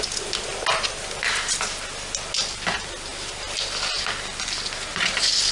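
Soft rustling of hemp cord being handled and pulled through a square knot on a cutting mat, with a few sharp little ticks, the loudest about a second in.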